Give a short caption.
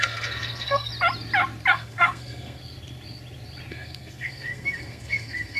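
Wild turkey gobbler gobbling.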